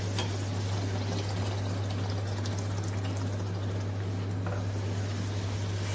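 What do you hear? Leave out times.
Bread poori deep-frying in hot oil in a steel kadai: a steady sizzle.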